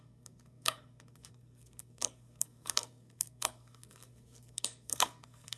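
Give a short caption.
Slime being pressed and squeezed by fingers, giving irregular sharp pops and crackles as trapped air bubbles burst.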